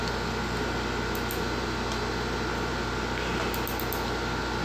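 Steady low background hum with a few faint clicks of a computer mouse and keyboard.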